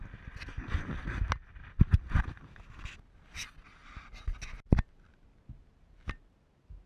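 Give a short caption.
Handling noise on a small action camera.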